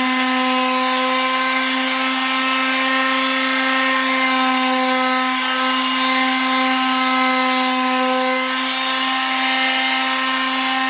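Handheld electric detail sander running at a steady speed with a constant motor hum, sanding wooden cabinet face frames with fine-grit paper.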